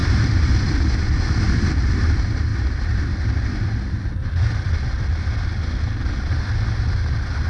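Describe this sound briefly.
Yamaha Ténéré motorcycle cruising along a road, its engine running steadily under a heavy low rush of wind on the microphone.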